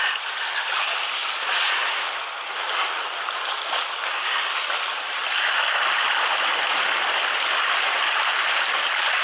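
Sea surf washing over shoreline rocks: a steady hiss of water that swells and eases, a little louder from about five and a half seconds in.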